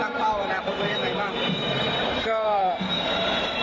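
Voices talking over a loud, busy background, with pitched sounds sliding up and down and a strong sliding tone about two and a half seconds in.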